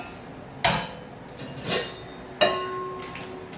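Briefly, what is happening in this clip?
Stainless steel colanders and pots knocking and clinking at irregular intervals as tomatoes are handled, a few strikes leaving a short metallic ring, with water splashing from tomatoes being washed in a sink.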